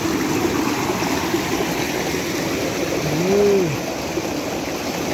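Steady rushing of a stream's running water, with a short vocal sound from a person, rising then falling in pitch, about three and a half seconds in.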